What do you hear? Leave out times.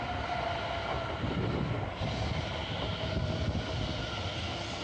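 Greater Anglia Class 720 Aventra electric multiple unit running close past on the platform line: a loud rumble of wheels on rails with a steady whine from the train.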